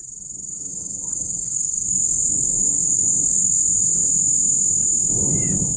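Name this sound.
insect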